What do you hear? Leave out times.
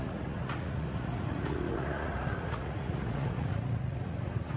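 Motorbike traffic on the road, a steady low engine rumble.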